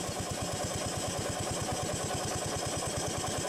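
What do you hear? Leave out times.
Stationary steam engine running at a steady speed, its exhaust beating in a fast, even rhythm over a constant hiss of steam.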